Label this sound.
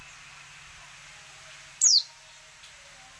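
white-eye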